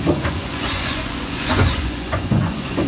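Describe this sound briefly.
Haas SL-20T CNC lathe running, with a steady hum and hiss.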